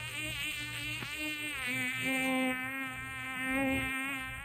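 Gas chainsaw on a chainsaw mill, running under load as it rips a green pecan log lengthwise into a slab. Its engine note sags and recovers several times as the chain bites into the cut.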